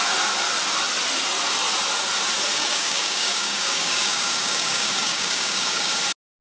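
Steam locomotive letting off steam around its cylinders, a loud, steady hiss that cuts off suddenly near the end.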